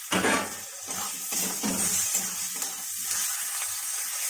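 Chopped tomatoes hitting hot mustard oil and frying onions in a kadai, which sizzles steadily, with a clatter about half a second in as they go in. A steel spatula then scrapes and stirs them into the masala in several strokes.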